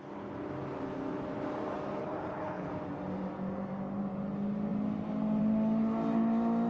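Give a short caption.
Racing car engines running on a racetrack at sustained high revs, heard from trackside.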